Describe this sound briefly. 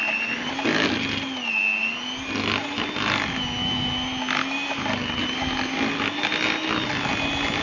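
Electric hand mixer running on its lowest speed, its motor whining steadily while the metal beaters churn a thick butter mixture and knock against the plastic bowl.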